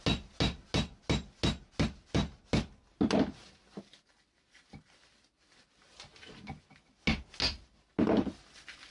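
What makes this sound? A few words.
hammer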